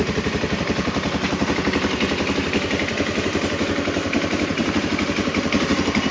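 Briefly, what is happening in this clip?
Tao Motors Mudhawk 200 ATV's single-cylinder engine idling steadily on a new carburetor, with an even, rapid pulsing beat.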